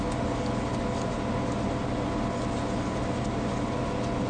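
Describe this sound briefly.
Steady background hum with a few thin steady tones, and faint soft ticks from a steel crochet hook working cotton yarn.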